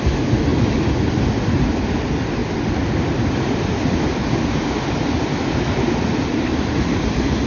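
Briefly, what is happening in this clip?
Ocean surf breaking and washing over a rocky shore, a steady rush heavy in the low end, with wind buffeting the microphone.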